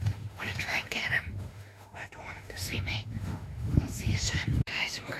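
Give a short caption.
A boy whispering close to the microphone in short phrases, over a low rumble on the mic.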